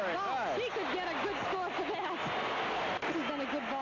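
A voice speaking over steady background noise, likely an untranscribed commentator. About three seconds in there is a brief dropout with a sharp click.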